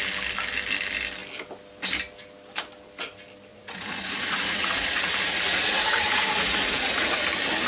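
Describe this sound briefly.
Model steam locomotive running on a model railway layout: steady whir of its small electric motor and the rattle of its wheels on the track.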